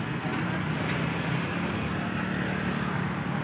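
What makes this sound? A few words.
siren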